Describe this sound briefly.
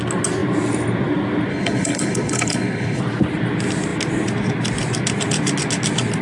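Small steel parts of a jigsaw's drive mechanism clicking and clinking as they are fitted by hand.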